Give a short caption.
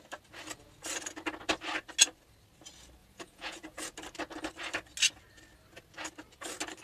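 Manual rail tile cutter in use: irregular sharp clicks, clinks and short scraping runs as tiles are scored and snapped on the cutter and the hard cut pieces are handled and set down.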